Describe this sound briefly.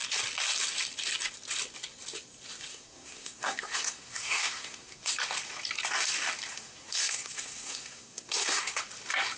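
Dry branches of firewood being snapped by hand and dropped onto a pile of sticks.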